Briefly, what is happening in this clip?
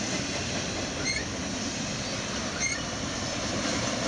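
Double-stack container freight train's well cars rolling past at trackside: steady rumble and wheel-on-rail noise.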